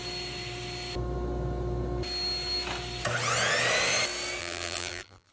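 Power saws cutting wood: a table saw runs with a steady whine as a board is crosscut on a sled, then a Bosch sliding miter saw spins up with a rising pitch about three seconds in. The sound cuts off abruptly a little over four and a half seconds in.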